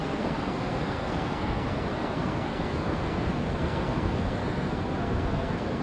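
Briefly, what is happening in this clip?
Ocean surf washing onto the shore in a steady, continuous rush, with wind on the microphone.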